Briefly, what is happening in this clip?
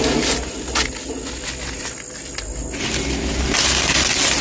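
Ears of corn being snapped off dry cornstalks by hand, a series of sharp irregular cracks.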